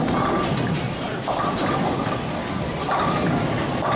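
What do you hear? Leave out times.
Bowling alley din: balls rolling along the wooden lanes and the machinery of the alley, with a few sharp clatters of pins.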